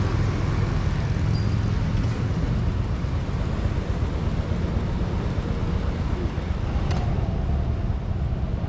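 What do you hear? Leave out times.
Vehicle convoy of army trucks and police motorcycles passing through an intersection: steady low engine hum and traffic noise.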